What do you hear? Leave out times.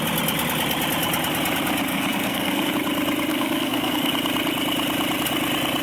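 Cadillac 500 cubic-inch (8.2-litre) V8 from a 1977 Fleetwood, swapped into a Massey Ferguson MF35 tractor, running steadily, heard close to the exposed engine.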